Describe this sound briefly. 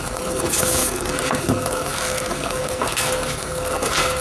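Esbit solid-fuel tablet and denatured alcohol burning inside a tin-can volcano stove under a cup of water: a faint steady flame hiss with scattered small ticks and crackles.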